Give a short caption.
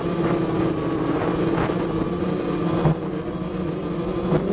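Small drone's electric motors and propellers running steadily in flight, a hum with a slight wavering in pitch, mixed with a rush of air.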